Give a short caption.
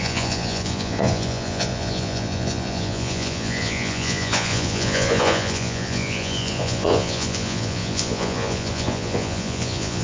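Steady sizzling of liver kebab skewers cooking on a hot griddle, with scattered sharp clicks and taps.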